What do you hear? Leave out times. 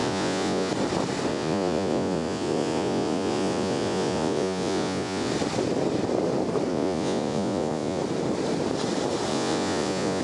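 Steady wash of ocean surf breaking, with wind buffeting the microphone.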